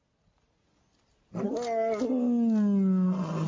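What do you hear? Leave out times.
A lion roaring: two long roars, each falling in pitch.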